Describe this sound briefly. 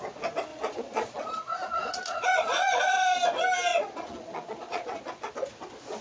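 Roosters crowing.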